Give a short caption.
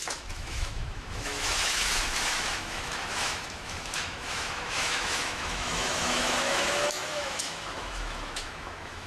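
Nylon fabric of an MSR Stormking tent being pulled and shaken out by hand, a loud crinkling rustle and swish that comes in repeated swells, with the clatter and clicks of tent poles being handled and fitted together.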